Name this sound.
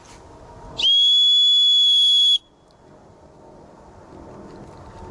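dog whistle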